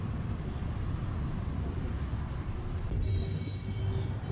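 Steady rumble of street traffic.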